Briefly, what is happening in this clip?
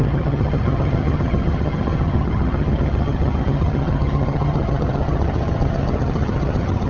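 Belliss & Morcom high-speed enclosed steam engine running steadily and smoothly with a fast, even beat, driving its DC generator under an electric lamp load.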